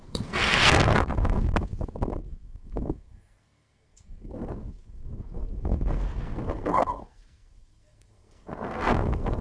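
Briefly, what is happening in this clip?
Wind rushing over the camera's microphone during a rope jump's free fall and pendulum swings.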